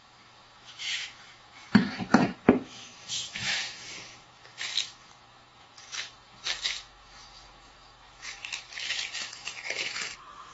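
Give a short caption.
A stiff, dried plaster-bandage foot cast crackling and crunching as it is handled, in scattered short bursts.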